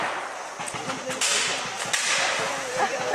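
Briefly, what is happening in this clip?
Scattered musket shots: sharp single cracks.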